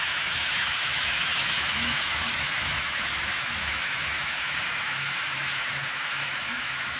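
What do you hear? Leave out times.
HO-scale model freight train rolling on sectional track, a steady rushing hiss of wheels on rail with a faint low hum underneath.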